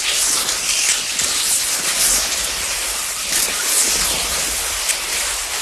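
Skis sliding over snow with a steady swishing hiss, broken by short, brighter scrapes of ski poles planted in the snow about once a second at an uneven pace.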